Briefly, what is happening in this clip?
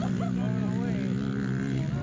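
Several racing quad ATV engines running and revving together as the pack laps the ice track, with spectators' voices calling out over them at times.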